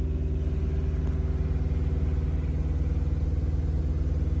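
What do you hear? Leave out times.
Diesel engine of a Murray River cable ferry running steadily under way: a loud, deep, even drone that does not change.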